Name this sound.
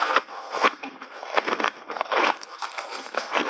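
ice chewing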